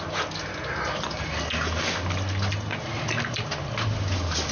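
Tasting a spoonful of hot meat-and-tomato sauce: quiet, irregular mouth clicks and smacks over a low steady hum.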